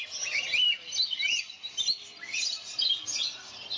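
Many caged pet birds, lovebirds among them, chirping and squawking loudly in quick, overlapping short calls.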